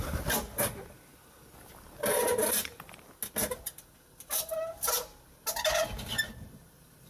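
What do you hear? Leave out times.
Jeep Wrangler JL Rubicon crawling down a granite rock ledge.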